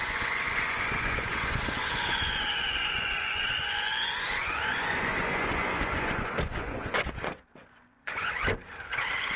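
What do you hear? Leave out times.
Radio-controlled racing saloon car's motor whining, heard from a camera on the car, its pitch rising and falling as the car speeds up and slows, over rough tyre and road noise.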